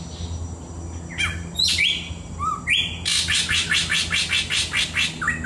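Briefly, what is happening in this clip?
A drongo calling over and over: a varied string of short notes and sharp clicks, many of them quick upward or downward sweeps.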